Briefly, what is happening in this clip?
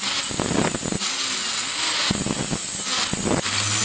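Handheld electric marble cutter with a diamond blade cutting a curve into a marble slab.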